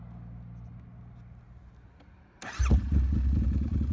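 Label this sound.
motorcycle engine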